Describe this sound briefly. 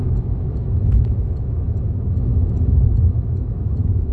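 Steady road and engine rumble of a car cruising at highway speed, heard from inside the cabin.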